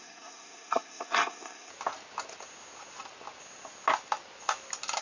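A few sharp plastic clicks and taps from a small screwdriver working at the plastic casing of a battery-powered LED light, opening it up to fit batteries. The loudest click comes about a second in, with another cluster near the end.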